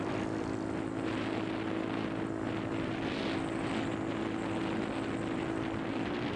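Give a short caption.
Benelli TNT 125's single-cylinder engine running on the move, heard from a helmet camera.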